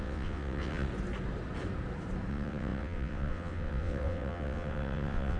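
Steady rumble of road traffic in an outdoor city street, with no single event standing out.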